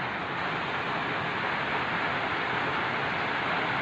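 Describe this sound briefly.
Heavy rain falling on a clay-tile roof, heard from inside the house as a loud, steady hiss.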